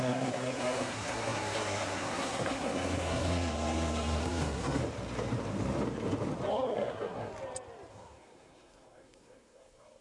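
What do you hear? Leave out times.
Mk1 Ford Escort rally car's engine running hard at high revs as it passes, the pitch dropping and climbing again with gear changes, over gravel noise from the tyres.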